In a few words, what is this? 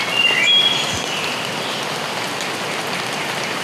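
rain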